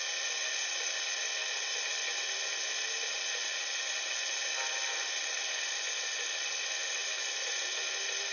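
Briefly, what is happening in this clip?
Milling machine running with an end mill cutting the edge of a cast aluminium puck.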